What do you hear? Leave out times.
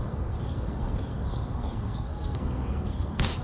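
Small birds chirping over and over in the background over a low rumble of wind on the microphone.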